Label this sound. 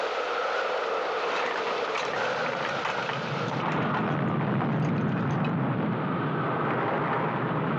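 wind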